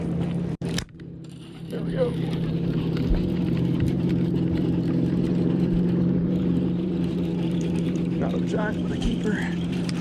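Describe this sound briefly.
A bass boat's motor running with a steady hum, water and wind noise over it, and a few light clicks.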